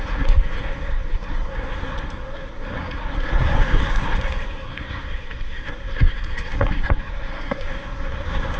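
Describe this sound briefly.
Mountain bike rolling down a rough dirt trail: tyre noise and rattles and knocks from the bike over bumps, with wind buffeting the microphone.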